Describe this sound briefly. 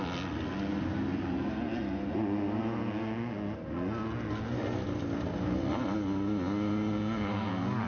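Sidecarcross racing outfits' engines revving hard, their pitch rising and falling again and again as they power through the corners, with several machines overlapping.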